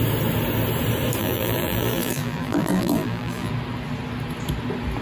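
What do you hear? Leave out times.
A low steady hum.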